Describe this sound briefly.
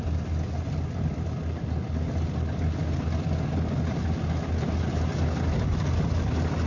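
Rice combine harvester running steadily while cutting a paddy, its engine growing louder as the machine draws nearer.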